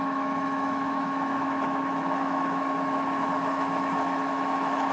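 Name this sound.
drill press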